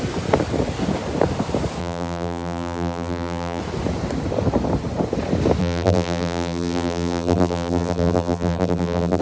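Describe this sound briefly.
Sea surf washing onto a pebble beach, with wind buffeting the microphone in uneven gusts.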